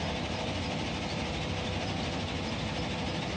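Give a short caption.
Diesel engine of a JCB backhoe loader running steadily under load while the backhoe arm digs sand, with a faint steady hum over it.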